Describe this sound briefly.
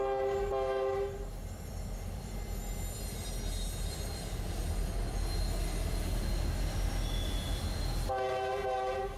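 Freight cars rolling past on a tight curve, with a steady rumble and high-pitched wheel squeal from the flanges on the rail.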